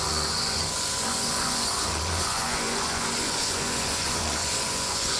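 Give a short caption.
Pressure washer running steadily, its motor and pump giving a low drone while the lance's water jet hisses against the boat's fibreglass cabin side.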